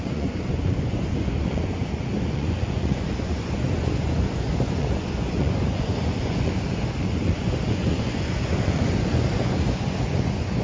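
Wind buffeting the microphone over the steady rush of heavy surf breaking on the shore.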